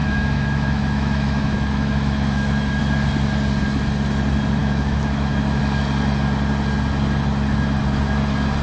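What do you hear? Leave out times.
Grimme Tectron 410 self-propelled potato harvester and a New Holland tractor working side by side, their diesel engines running steadily under load with a thin, steady whine above the drone.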